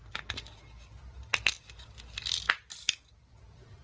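Handling noise from a small circuit board being shifted against its plastic charger case: a few scattered light clicks and a short rustle.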